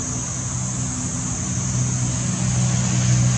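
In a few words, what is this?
engine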